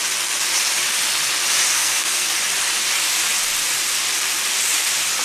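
Marinated pork ribs sizzling on a hot griddle: a steady, loud hiss of frying meat and steaming marinade.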